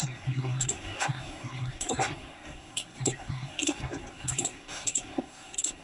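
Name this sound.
clicking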